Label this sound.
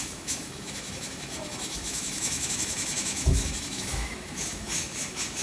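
marker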